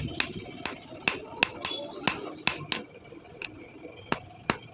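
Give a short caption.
Hand hammer striking red-hot steel on an anvil.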